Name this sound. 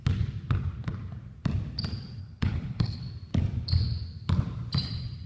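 basketball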